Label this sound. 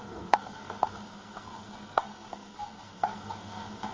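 lab equipment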